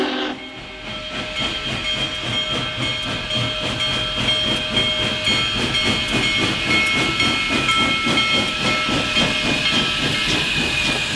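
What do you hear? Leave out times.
Union Pacific Big Boy No. 4014 steam locomotive approaching under steam, with a continuous steam hiss.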